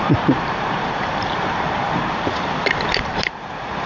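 Plastic sit-on-top kayak and paddle: two dull knocks near the start, then a quick cluster of sharp clacks about three seconds in as the paddle is handled against the hull, over a steady background hiss of water.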